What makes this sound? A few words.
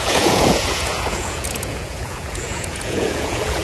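waves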